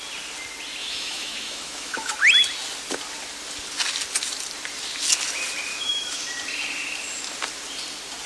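Tropical forest ambience of birds calling: short whistled notes, and a quick rising whistle about two seconds in that is the loudest sound. Scattered light clicks and rustles sit under the calls.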